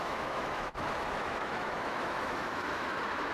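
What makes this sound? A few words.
electric scooter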